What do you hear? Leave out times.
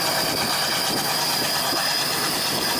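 Passenger train running at speed on rails: a steady rush of wheel and track noise with a constant high-pitched whine over it.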